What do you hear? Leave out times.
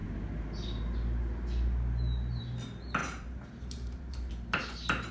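Kitchen knife slicing cabbage into thin shreds on a round wooden chopping board.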